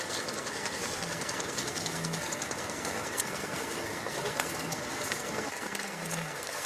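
A pair of bullocks pulling a wooden plough through flooded paddy mud: a steady wash of outdoor noise with light splashing and sloshing from hooves and plough in the wet mud, and a few brief low hums.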